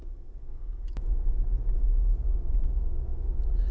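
Low rumble of a Ford Bronco heard from inside its cab, getting louder about a second in as the truck moves, with a single sharp click just after.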